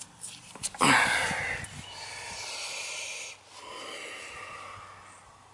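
Refrigerant hissing out of a heat pump's service valve ports as the manifold gauge hoses are unscrewed, after a few small clicks of the fittings: a sharp hiss about half a second in that fades, a steadier hiss that stops suddenly, then a softer one fading away near the end.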